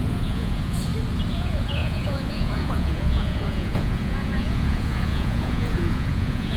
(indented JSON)
{
  "title": "文昌公園, East Dist., Chiayi City - in the Park",
  "date": "2017-04-18 09:53:00",
  "description": "in the Park, Traffic sound, Bird sound, The voice of the market",
  "latitude": "23.48",
  "longitude": "120.46",
  "altitude": "42",
  "timezone": "Asia/Taipei"
}